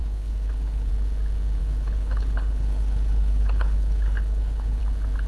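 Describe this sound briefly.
Computer keyboard keys clicking irregularly as a short command is typed, over a steady low hum.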